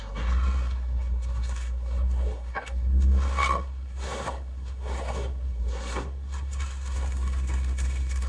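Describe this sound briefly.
Woodland Mills HM130 portable band sawmill running, its engine a steady low drone under the band blade sawing through air-dried softwood.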